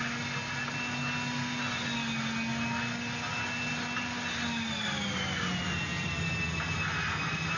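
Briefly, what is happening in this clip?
Oxygen-LPG cutting torch burning through steel plate: a steady hissing roar with a wavering whine running through it.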